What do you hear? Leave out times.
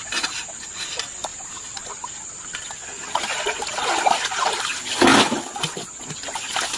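Gold panning in a shallow stream: a hand shovel digging and scraping wet gravel.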